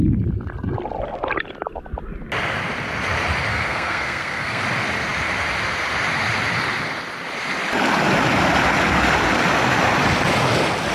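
Muffled underwater bubbling and rumble, cutting suddenly after about two and a half seconds to open-air sea sound: a steady wash of water noise, with waves breaking and splashing over rocks growing louder about eight seconds in.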